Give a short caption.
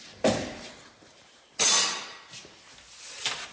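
Loose car parts being pulled out of the car and set down.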